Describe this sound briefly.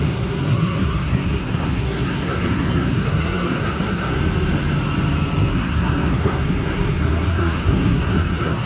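MINGDA MD-16 desktop 3D printer printing: its stepper motors whine in short tones that jump in pitch with each move of the print head, over a steady hum from the cooling fans and a thin high whine.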